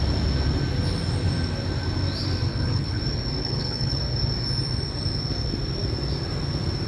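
A steady high-pitched whine over a low rumble, with a few faint short chirps.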